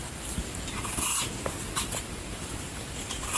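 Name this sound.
vegetable peeler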